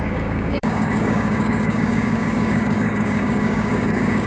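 Narrowboat engine running steadily at low revs, a low even hum, with a brief dropout about a second in where the footage cuts.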